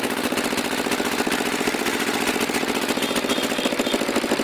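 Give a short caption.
Small single-cylinder diesel pumpset engine running with a rapid, even knocking beat, just started after its injector nozzle was set and the fuel line bled of air.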